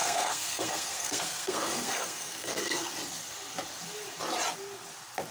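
Chopped green chillies, garlic-ginger paste and tomato sizzling in hot oil in a metal frying pan, with a metal spoon scraping and knocking on the pan again and again as they are stirred. This is the frying of a tadka (tempering) base.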